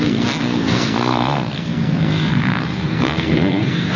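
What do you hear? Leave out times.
Several motocross bikes racing one after another on a dirt track, engines revving up and down continuously with overlapping rises and falls in pitch as riders accelerate and shift.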